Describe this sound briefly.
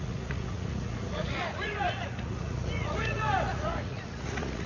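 Distant shouts and calls of youth footballers on the pitch over a steady low rumble.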